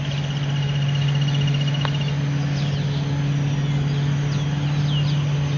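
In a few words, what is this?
birds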